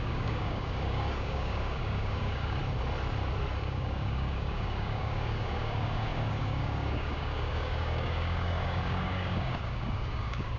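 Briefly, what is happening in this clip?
Motorcycle engine running while riding a rough mountain trail, its low note rising and falling with the throttle, under a steady rushing of wind and trail noise.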